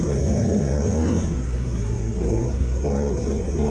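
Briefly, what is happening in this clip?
BMW F 800 GS parallel-twin engine revving up and down under throttle while the motorcycle is ridden off-road.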